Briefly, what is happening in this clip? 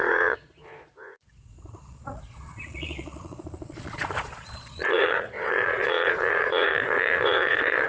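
Indian bullfrogs calling in their breeding chorus.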